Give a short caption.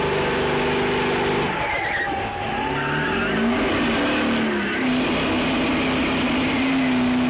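Old pickup truck doing a burnout: its engine held at high revs with the rear tyres spinning in smoke, the pitch dipping and climbing back a couple of times.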